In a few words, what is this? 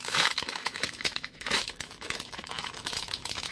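card pack wrapper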